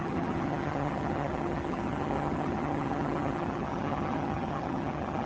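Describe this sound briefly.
Steady cabin noise of a Boeing 757 in cruise.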